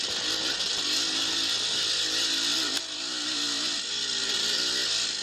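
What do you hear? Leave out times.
Twinshock motocross motorcycle's engine being raced round a dirt track.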